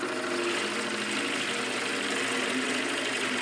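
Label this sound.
drill press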